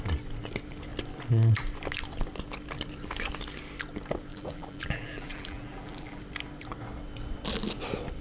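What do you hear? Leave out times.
Close-miked chewing of a plov casserole with melted cheese, with wet mouth clicks.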